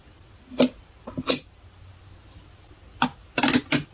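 Sharp metal clicks of a gold-tone candle wick trimmer: a few single clicks in the first second and a half, then a quick run of clinks near the end as it is laid on a metal tray.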